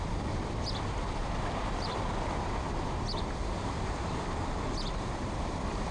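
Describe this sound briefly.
Steady rush of water churning out of a dam spillway.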